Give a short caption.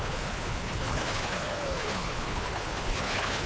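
Small ocean waves breaking and washing up a sandy shore.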